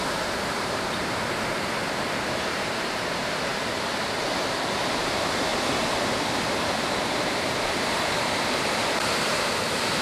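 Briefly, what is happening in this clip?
Ocean surf breaking and washing, a steady, even rush of water noise.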